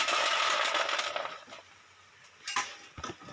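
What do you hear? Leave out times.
Metal tongs clinking and scraping on a stainless-steel tray while tossing crisp deep-fried crickets, with the dry rustle of the crickets.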